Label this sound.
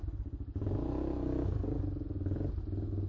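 dirt bike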